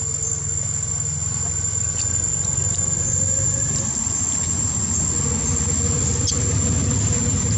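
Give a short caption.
Insects, likely crickets, keeping up one steady high-pitched drone.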